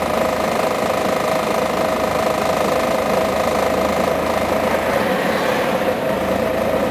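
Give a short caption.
Interior of a Scania CN113CLL city bus under way: the diesel engine runs with a steady whine through the moving cabin, mixed with road and tyre noise.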